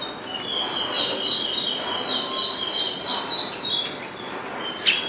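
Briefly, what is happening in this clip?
Jungle babblers calling.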